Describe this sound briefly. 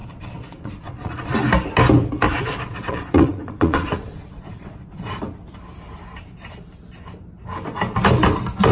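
Nylon webbing strap rubbing and sliding as it is threaded through a toothed tri-glide buckle on a harness backplate, in several short scrapes with quieter handling between them.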